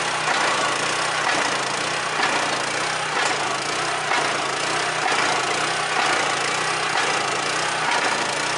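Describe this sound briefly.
Cable tool water well drill rig running.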